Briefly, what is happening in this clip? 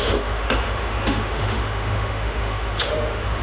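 Close-up eating sounds.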